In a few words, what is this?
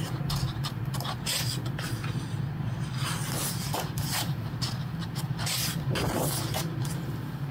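book pages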